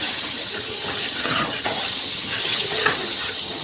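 Hose spray nozzle hissing steadily as a fine water spray rinses soap off dogs through the bars of a stainless-steel kennel cage, with a few brief faint whines from a dog.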